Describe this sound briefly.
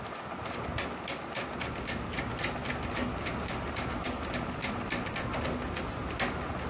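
Ratchet clicking in short strokes as it tightens the bolt on a battery's positive terminal.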